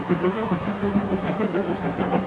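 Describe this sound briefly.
Steam tank locomotive working hard with a goods train, its exhaust beats coming in a quick, steady rhythm.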